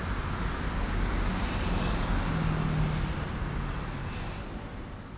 Zhongzheng Rd., Taoyuan Dist., Taoyuan City - At the bus station
At the bus station, Traffic sound